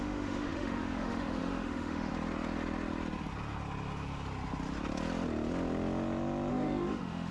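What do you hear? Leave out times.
Dirt bike engine running hard, its revs rising and falling over and over.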